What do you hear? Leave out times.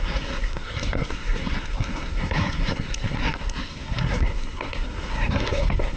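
Kayak paddle strokes on a lake: the blades dipping and splashing, with irregular sharp clicks and knocks from the paddle and hull over a steady low rumble of water and wind.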